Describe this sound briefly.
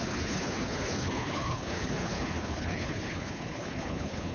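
Ocean surf breaking and washing over a rocky shore.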